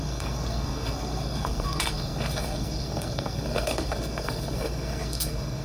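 Small items being handled out of sight: a few light clicks, about one and a half, three and a half and five seconds in, over a steady low hum.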